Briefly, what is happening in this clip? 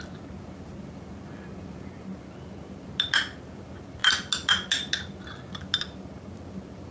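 Metal spoon clinking against ceramic tableware while dressing is scooped from a small cup.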